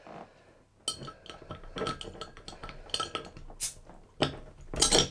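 Small metal keyring bottle opener clinking and scraping on the crown cap of a glass ale bottle as it is levered, a run of sharp metallic clicks. Louder rasping bursts come near the end as the cap is prised off.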